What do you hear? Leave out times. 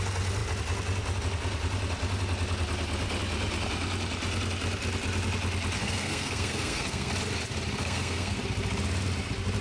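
Kawasaki KLE500's parallel-twin engine running at idle, a steady low exhaust note.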